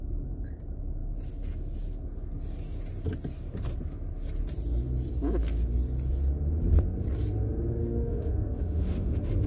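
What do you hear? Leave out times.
A 2021 two-door Jeep Wrangler driving slowly, heard from inside: a steady low rumble of engine and tyres on the road.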